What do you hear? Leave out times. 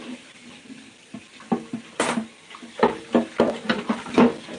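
Dishes being washed by hand at a kitchen sink: running tap water.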